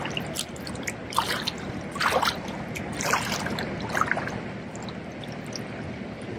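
Small waves lapping and trickling at a lakeshore in shallow water, with a few louder splashes from about one to three and a half seconds in as people wade at the water's edge.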